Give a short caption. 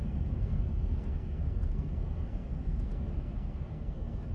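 Steady low rumble of a car heard from inside the cabin while driving on a rain-wet road: engine and tyre noise.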